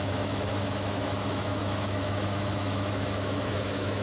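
Steady low kitchen hum with an even hiss over it, as pork and vegetables cook in a wok on a glass-top hob.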